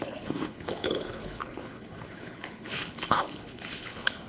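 Close-up chewing of a large meringue: faint, irregular crunches and wet mouth clicks, with a sharper lip smack near the end as fingers are licked clean.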